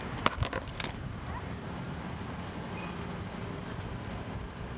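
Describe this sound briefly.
A NABI 40-SFW transit bus's Caterpillar C13 diesel engine running steadily.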